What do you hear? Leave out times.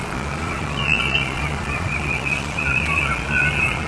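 Australian dawn chorus of noisy miners, currawongs and magpies: many overlapping calls and whistles.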